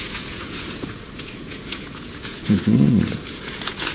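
Bubble wrap crinkling and rustling in irregular bits as small parts are unwrapped by hand, with a brief low hum about three seconds in.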